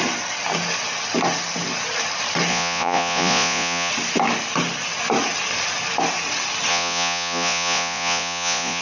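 A wooden spatula stirs chunks of chicken, sausage and fishcake in a wok over a steady frying sizzle. Irregular scrapes and knocks of the spatula against the pan come every half second to a second, loudest around the middle.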